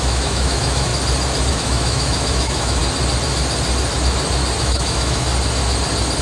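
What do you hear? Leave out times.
Steady hiss with a constant high-pitched whine and a low hum.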